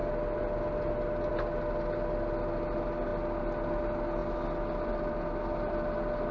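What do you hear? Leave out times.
Claas Jaguar 830 self-propelled forage harvester heard from inside its cab, engine and chopper running steadily under load while picking up a windrow of wilted grass, with a constant whine over the engine noise.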